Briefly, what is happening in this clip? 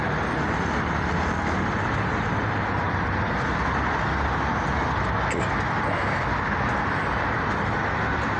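Steady hum of distant city road traffic, with a brief knock late on.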